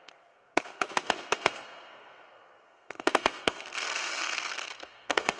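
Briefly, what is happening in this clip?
Jonathans Fireworks Endurance compound cake firing.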